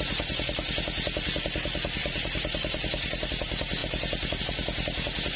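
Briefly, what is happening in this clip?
Circular saw bench ripping a coconut-wood plank.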